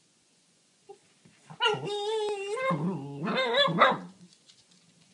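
A dog vocalising: a brief whine trails off at the start, then about one and a half seconds in comes one long, wavering whine-howl lasting about two and a half seconds, the dog's 'talking'.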